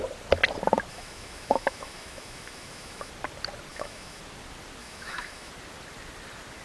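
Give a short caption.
Sounds picked up by a camera held underwater.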